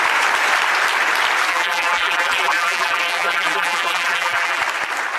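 Audience applauding, a dense patter of many hands clapping that slowly dies away near the end.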